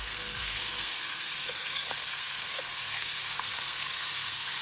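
Chunks of barracuda frying in hot oil in a pan: a steady sizzle with a few small pops, as a metal spoon stirs the fish.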